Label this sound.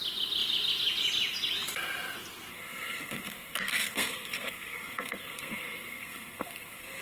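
bird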